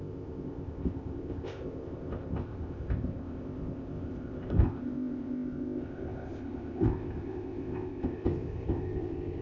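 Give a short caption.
Tobu 10000-series electric train's motor car pulling away from a station.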